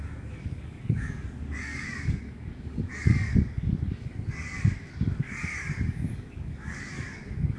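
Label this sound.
crow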